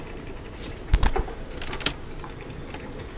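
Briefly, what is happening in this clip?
Dogs panting, played back through computer speakers.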